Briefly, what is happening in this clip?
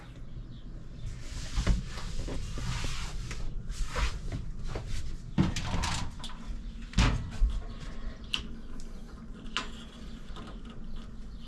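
Scattered clicks and knocks from handling an RV's Wedgewood Vision propane range: the oven door and its control knobs, over a steady low hum.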